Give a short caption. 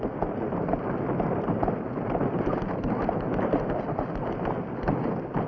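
Horse-drawn covered wagon on the move: a steady, dense clatter of rattling wheels and gear mixed with hooves.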